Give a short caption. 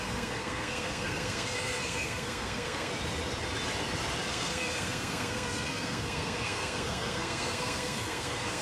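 Intermodal freight train's container-laden well cars rolling past at close range: steady wheel-on-rail rumble with a thin, steady wheel squeal.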